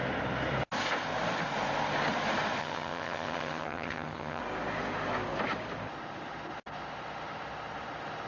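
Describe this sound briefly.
Diesel engines of a backhoe loader and a wheel loader running under load while working gravel.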